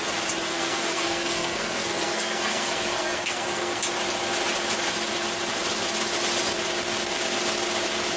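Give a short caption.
Ford Escort ZX2's 2.0-litre four-cylinder engine running hard on track, heard from inside the cabin over wind and road noise.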